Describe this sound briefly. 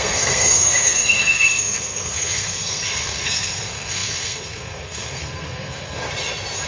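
Freight train's cars rolling past close by: steady wheel rumble and clatter over the rail, with high thin wheel squeals coming and going.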